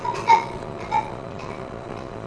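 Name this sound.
room tone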